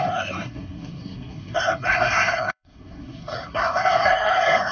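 Rooster crowing repeatedly: one crow tails off with a falling end about half a second in, a shorter one follows near two seconds, and a longer crow fills the last second and a half. The sound breaks off briefly near the middle.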